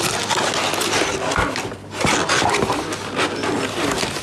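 Cardboard box and plastic air-cushion packaging being handled by hand: scattered crinkles, scrapes and a few light knocks.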